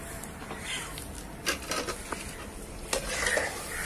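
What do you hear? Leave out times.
Gulab jamun balls deep-frying in oil in an aluminium kadai give a steady sizzle, with a few sharp clicks of the slotted spoon against the pan.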